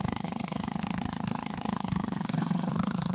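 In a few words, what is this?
ATV engine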